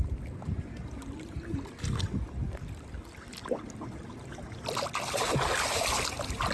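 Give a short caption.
Swimming-pool water sloshing and lapping around a swimmer who is under the surface, low and rumbly.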